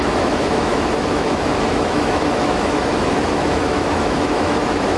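Fire-resistance test furnace running at full heat: a steady, even rushing noise that does not change.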